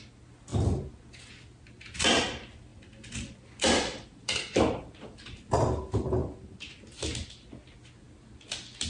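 Kitchen knife cutting through cauliflower florets and striking a plastic cutting board: about a dozen irregular chops, the loudest about two and three and a half seconds in.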